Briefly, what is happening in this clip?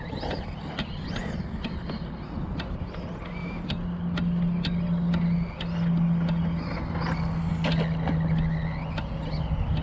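Radio-controlled Traxxas Slash 2WD VXL trucks driving laps: their brushless electric motors whine, rising and falling in pitch as they speed up and slow down, over a steady noise. Many short, sharp clicks and knocks run through it.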